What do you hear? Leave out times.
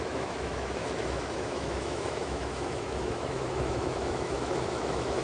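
A pot of hare stew cooking on the heat: a steady bubbling hiss.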